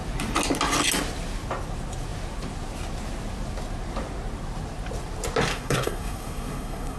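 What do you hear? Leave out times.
Light, scattered clicks and taps of a thin metal sculpting tool being handled against a plastiline clay figure.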